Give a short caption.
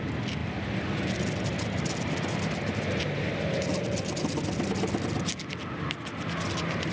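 Putty knife mixing Bondo body filler with hardener on a piece of cardboard: a steady run of quick, sticky scrapes and clicks as the blade folds and smears the filler.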